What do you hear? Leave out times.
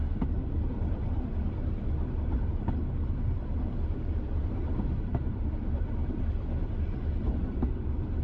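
British Rail Class 205 'Thumper' diesel-electric multiple unit under way, its English Electric four-cylinder diesel engine running with a steady, deep, rapid throb over the rumble of the train on the track.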